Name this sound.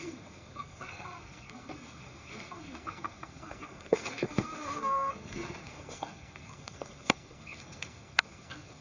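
chicken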